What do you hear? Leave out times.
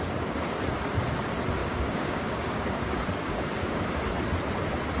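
Mountain river water rushing steadily: a dense, even noise with no breaks.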